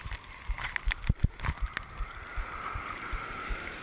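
Breaking whitewater rushing around a camera held at the water's surface. A cluster of sharp knocks and splashes of water against the camera comes between one and two seconds in, then a steady rush of foam.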